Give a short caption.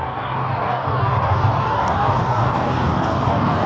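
A motor vehicle going by.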